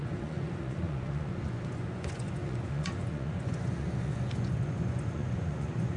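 A steady low machine hum, the running drone of commercial kitchen equipment. A few faint clicks come about two and three seconds in, from raw chicken pieces being handled and pushed onto bamboo skewers.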